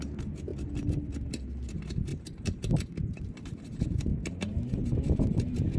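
A bladed hand tool working a wooden branch: a run of irregular sharp clicks and scrapes over a low background rumble.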